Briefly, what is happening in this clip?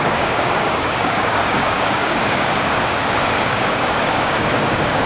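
Shallow river water rushing over stones in a riffle.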